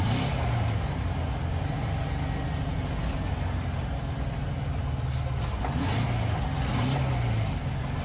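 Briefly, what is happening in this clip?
Detroit Diesel 8V92 two-stroke V8 of a Kenworth K100E Aerodyne cab-over truck running at road speed, heard from inside the cab.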